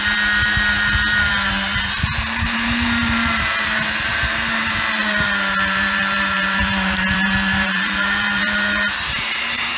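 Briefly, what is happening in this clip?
A Dremel rotary tool with a small wheel attachment runs with a steady high whine, its pitch dipping slightly now and then. It is buffing the rusty connections of a small electric toy motor clean.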